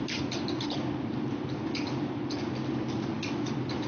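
Computer keyboard typing: a run of quick, irregular key clicks as a word is typed out, over a steady low hum.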